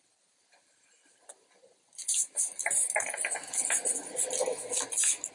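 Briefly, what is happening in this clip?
Paper and card handled and pressed down by hand on a scrapbook page: a short rustle, a pause.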